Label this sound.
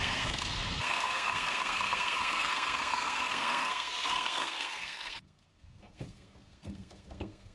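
chainsaw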